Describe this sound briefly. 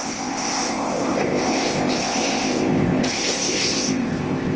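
Diesel-hauled Bangladesh Railway intercity passenger train passing close by on the next track.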